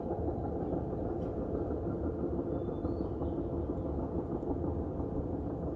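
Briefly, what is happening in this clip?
Steady low outdoor rumble of background noise.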